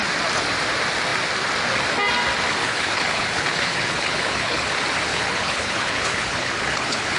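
Steady outdoor town background noise, with one short vehicle horn toot about a third of the way in.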